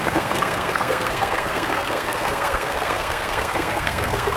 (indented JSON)
{
  "title": "Taitung City, Taiwan - Streams",
  "date": "2014-09-04 15:53:00",
  "description": "Streams close to the beach, The sound of water\nZoom H2n MS + XY",
  "latitude": "22.71",
  "longitude": "121.10",
  "altitude": "5",
  "timezone": "Asia/Taipei"
}